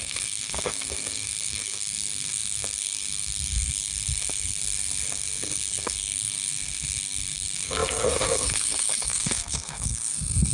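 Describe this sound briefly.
Rattlesnake rattling its tail: a continuous high, steady buzz, the warning of a coiled, alarmed snake.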